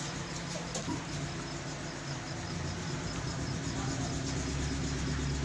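An engine running steadily at idle, a low hum that grows louder about four and a half seconds in.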